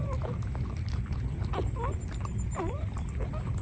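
Three-day-old puppies squeaking faintly while nursing: short high squeaks that bend up and down, several times, among soft clicks, with one sharp click near the end.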